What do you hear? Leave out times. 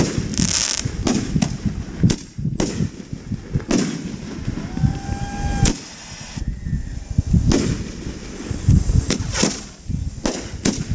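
A fireworks display going off.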